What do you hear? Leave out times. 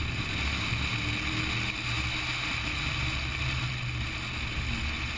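V8 Supercar's V8 engine at race pace, heard from a camera mounted outside the car over heavy wind rumble on the microphone.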